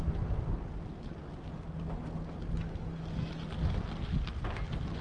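Wind rumbling on the microphone over a steady low hum that stops about three and a half seconds in; after that, crunching and small crackles as the camera moves over gravel.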